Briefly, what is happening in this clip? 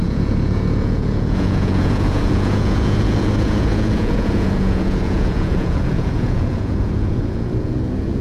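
Motorcycle engine running while riding, its pitch rising and falling repeatedly as the throttle opens and closes.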